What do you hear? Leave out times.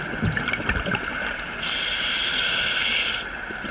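Scuba diver's breathing through a regulator, recorded underwater through the camera housing.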